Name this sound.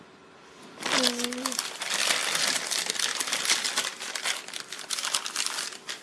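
plastic bag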